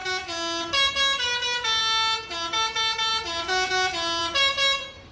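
Multi-trumpet telolet air horn on a coach bus playing a quick tune, several notes sounding together and stepping from pitch to pitch every fraction of a second. It stops about five seconds in.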